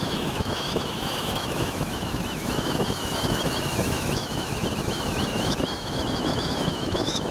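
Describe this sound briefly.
Loud road noise of a moving convoy of cars and motorcycles, mixed with voices and a continuous high wavering squeal.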